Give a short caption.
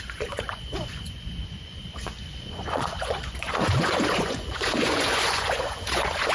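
Water splashing and sloshing as a hooked grass carp is played in the water, in irregular splashes.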